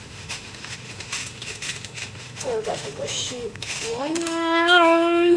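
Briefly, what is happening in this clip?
Clicks and rattles of a toy gun and its plastic shell casings being handled, with several wordless pitched vocal sounds.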